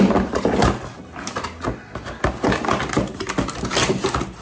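Cardboard packaging being handled: a stiff die-cut cardboard insert lifted and pulled out of its box, scraping and knocking in an irregular run of sharp clicks and taps, loudest in the first second.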